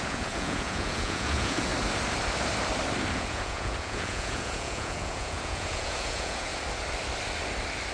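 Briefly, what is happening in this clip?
Small surf breaking and washing up a sandy beach in a continuous wash, with wind buffeting the microphone.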